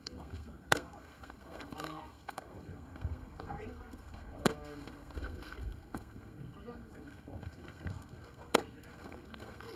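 A baseball smacking into a catcher's leather mitt three times, about four seconds apart, each a sharp pop as the catcher receives a pitch before throwing down to a base.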